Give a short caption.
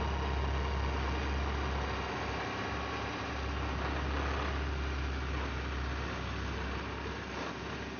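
Four-wheel-drive vibrating roller running, its engine giving a loud, steady drone with a heavy deep hum underneath.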